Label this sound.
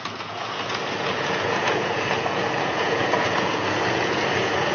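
model train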